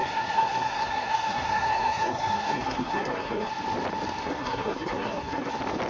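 Boat's outboard motor running steadily at cruising speed, a constant high whine over the rush of water and wind on the microphone.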